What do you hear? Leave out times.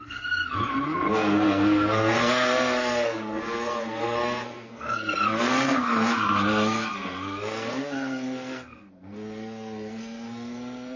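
Historic rally car's engine revving hard, its pitch rising and falling with throttle and gear changes, with tyre squeal.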